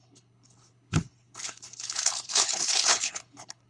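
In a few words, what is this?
card pack wrapper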